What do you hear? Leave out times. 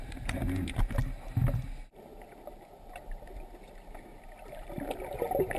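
Muffled underwater water noise around a diver's camera: a low rushing that swells and fades, with about half a dozen sharp clicks and knocks.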